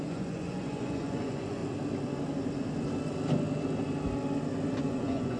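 Diesel engines of a Mahindra tractor and a JCB 3DX backhoe loader running steadily at low revs, with two short knocks about a second and a half apart midway through.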